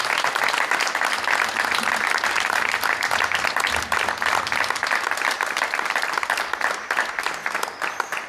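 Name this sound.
crowd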